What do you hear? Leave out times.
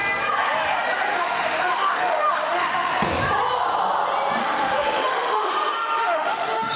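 Rubber dodgeballs thudding as they are thrown, strike and bounce on a hard gym floor.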